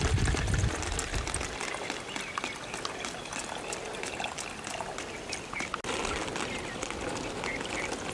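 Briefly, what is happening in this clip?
Water poured from a plastic mug into a hanging plastic glucose bottle used as a drip feeder, trickling in with a faint tone that rises a little as the bottle fills.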